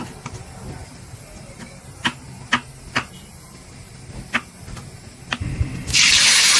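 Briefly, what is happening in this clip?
Knife chopping red onion on a wooden chopping block.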